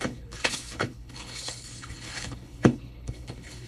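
Hands shuffling a stack of paper cards: a papery rustle with several sharp taps, the loudest about three seconds in.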